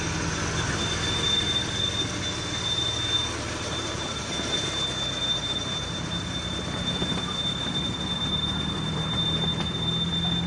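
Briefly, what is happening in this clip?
Miniature railway train running along its track.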